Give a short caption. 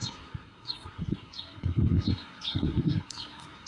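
Typing on a computer keyboard: a run of light, irregularly spaced key clicks, with a few dull low thumps.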